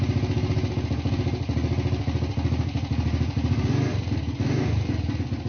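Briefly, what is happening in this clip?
Gilera 150 Super Sport single-cylinder engine, running on a Honda AX 100 carburettor with its points timing just advanced. It runs loud.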